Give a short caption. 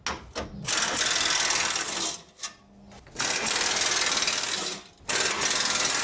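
Pneumatic air ratchet with a Torx bit running in bursts as it backs out screws: a few short bursts.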